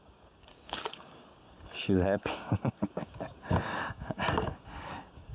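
A man's voice in short, unclear utterances, with a brief sudden noise about half a second in.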